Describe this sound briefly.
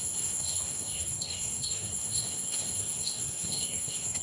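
Insects chirring steadily in two high-pitched tones.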